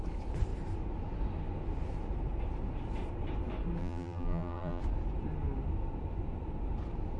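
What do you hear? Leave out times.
Steady low rumble of a car's engine and road noise heard from inside the cabin, with a few faint clicks.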